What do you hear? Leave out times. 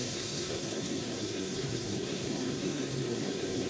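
Steady hiss of chayote and carrot stir-frying in a hot wok.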